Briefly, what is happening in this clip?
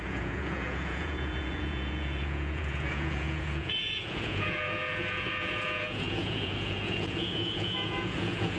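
Busy street traffic heard from a moving bus: the bus engine drones low and steady while vehicle horns toot again and again.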